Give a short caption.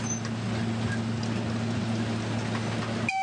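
Open-sided tour tram riding along, its engine a steady low drone.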